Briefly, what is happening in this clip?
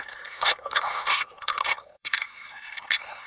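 Cordless drill driving a screw into a wooden block, with clicks and short mechanical bursts.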